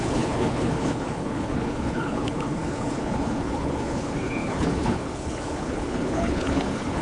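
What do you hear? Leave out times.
Interior running noise of a Tobu 9000 series commuter train in motion: a steady rumble of wheels on rail, with a few sharp clicks.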